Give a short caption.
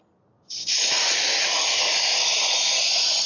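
Pressurized air hissing out of a tire valve stem as a hose quick-connect coupler is pushed onto it before it seals.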